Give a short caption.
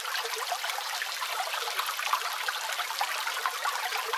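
A small creek waterfall spilling over tree roots, trickling and splashing steadily, with rain falling on the leaves around it. It is a light, splashy sound with no deep rumble.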